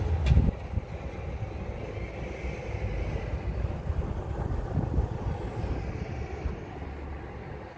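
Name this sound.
vehicle engine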